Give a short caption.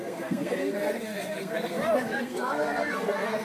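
Several men talking over one another: overlapping crowd chatter with no single voice clear.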